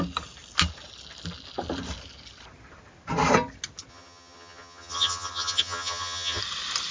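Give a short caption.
Food-preparation handling sounds: a series of short knocks, rustles and liquid pouring.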